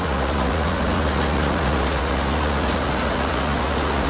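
Steady low mechanical drone with a hum in it, unchanging throughout, from machinery running on the other side of the dyno control-room window.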